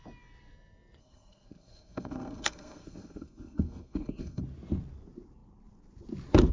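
Irregular knocks, bumps and rustling of a fishing rod, clothing and gear being handled against a kayak close to the microphone, with one loud thump about six and a half seconds in.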